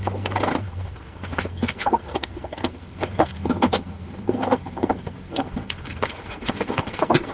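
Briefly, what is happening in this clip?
Spool clamps being handled and fitted: threaded steel rods and wing nuts clinking and wooden spools knocking together in irregular clicks and clatters, with a few louder knocks.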